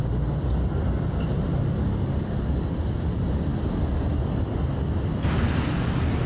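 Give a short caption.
Busy city street traffic: a steady rumble of car and bus engines with tyre noise.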